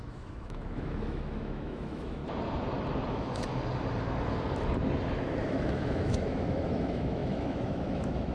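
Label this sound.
camera shutter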